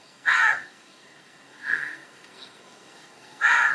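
A crow cawing three times: two loud caws about half a second in and near the end, with a fainter one between.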